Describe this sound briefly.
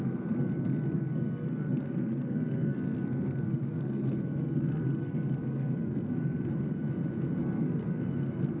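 Boeing 737-900ER's CFM56-7B turbofan engines heard from inside the cabin over the wing: a steady, dense rumble with a thin, even whine on top.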